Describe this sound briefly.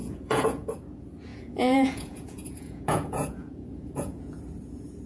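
Kitchen storage canisters being set down and shifted on a granite countertop: a series of short knocks and clinks.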